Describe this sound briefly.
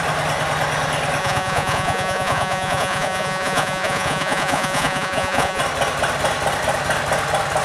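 A 1992 Harley-Davidson Electra Glide Classic's 1340 cc Evolution V-twin starts and settles into a steady idle.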